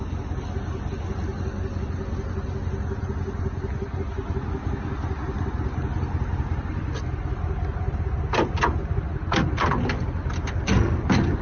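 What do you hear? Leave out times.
A steady low rumble.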